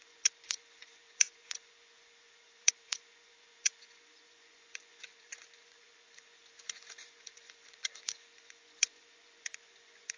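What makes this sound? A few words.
soldering iron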